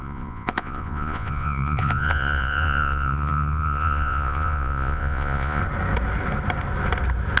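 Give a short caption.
Wind buffeting the microphone of a GoPro camera carried aloft on a kite line: a steady low rumble with scattered clicks and knocks from the swinging rig.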